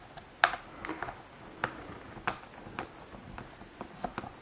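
Small screwdriver driving a screw into a quadcopter's plastic landing-gear leg: light, irregular clicks and ticks, about a dozen, as the driver turns and repositions in the screw head and the plastic parts shift.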